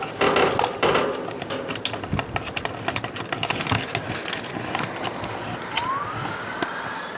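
Fire engine siren starting a wail, faint, rising in pitch about five and a half seconds in and then holding high. Before it, loud knocks and clicks from the camera being handled.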